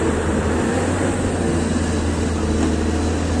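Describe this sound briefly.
Caterpillar 320D excavator's six-cylinder diesel engine running steadily under hydraulic load as the machine swings its loaded bucket out to dump soil and swings back, a constant deep hum throughout.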